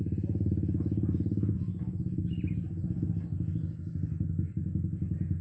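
A small engine running steadily with a fast, even firing pulse. It eases off a little in the middle and grows louder near the end.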